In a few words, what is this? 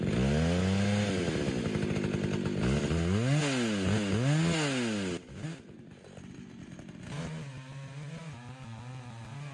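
chainsaw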